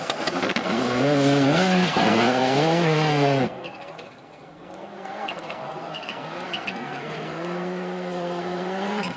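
Rally car engine revving hard in rising steps as it passes, a Peugeot 206 WRC's turbocharged four-cylinder, cut off abruptly a little under four seconds in. Then a Subaru Impreza WRC's turbocharged flat-four is heard approaching, building to a steady high rev as it comes past.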